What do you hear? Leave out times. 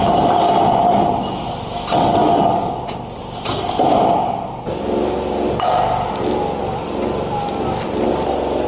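People's voices talking indistinctly, with scattered sharp metallic knocks and clanks from light steel roof framing being handled and fixed in place.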